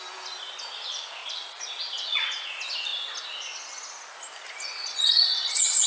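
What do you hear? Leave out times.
Birdsong from several birds.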